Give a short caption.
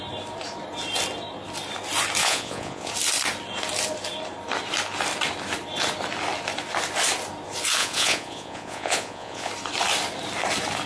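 Printed paper food wrapper crinkling and tearing as it is peeled open by hand, in irregular sharp crackles.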